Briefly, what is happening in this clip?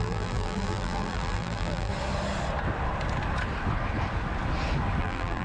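Wind rushing over the microphone of a moving road bike, with its tyres rolling on asphalt.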